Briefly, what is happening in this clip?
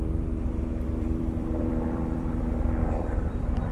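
Small propeller airplane droning steadily at a distance, a low hum holding a couple of even pitches, over low wind rumble on the microphone.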